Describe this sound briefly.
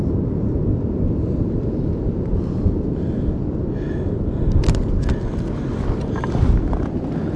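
Steady low rush of wind and ocean surf.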